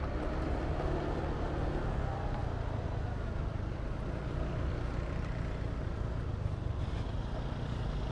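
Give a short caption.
Motor scooter riding along at steady speed, its engine running under heavy wind rumble on the helmet-mounted microphone.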